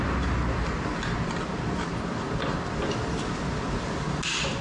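Ratchet handle of a strap frame clamp being worked to loosen the strap: a few light clicks, then a sharp, much louder click near the end and another just after.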